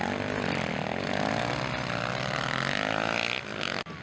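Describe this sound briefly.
Several motocross dirt bikes' engines revving up and down as they ride a dirt track, their pitch rising and falling with the throttle.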